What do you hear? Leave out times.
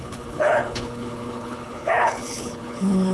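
A dog barking.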